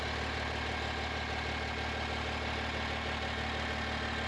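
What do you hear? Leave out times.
Fire engine's diesel engine idling steadily while the hydraulic cab-tilt pump runs with a faint whine, raising the cab in one continuous motion.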